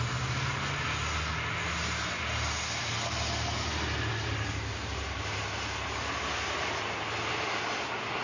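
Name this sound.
diesel train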